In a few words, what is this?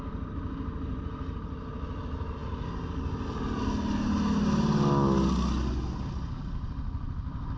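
quad bike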